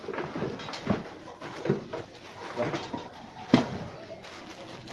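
Hands rummaging in a cardboard box and rustling the plastic wrap around packed drums: irregular crinkling and scraping with a few light knocks, the sharpest about three and a half seconds in.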